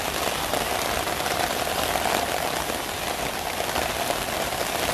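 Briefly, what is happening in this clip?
Steady rain pattering on an umbrella and on wet pavement.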